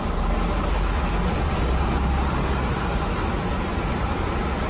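A coach bus's diesel engine running as the bus creeps forward at low speed. It makes a steady low rumble that swells a little about one and a half seconds in.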